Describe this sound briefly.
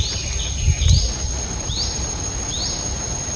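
Insects droning in a steady high tone.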